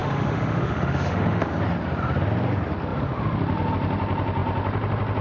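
Motorcycle engine running at low revs close to the microphone, with a fast, even firing pulse; it settles into a steadier idle about halfway through.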